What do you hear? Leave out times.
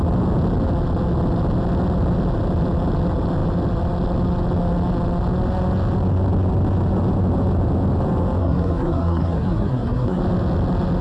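Blade QX2 AP quadcopter's electric motors and propellers whirring loud and close, heard from the drone's own onboard camera, under a noisy rush of air.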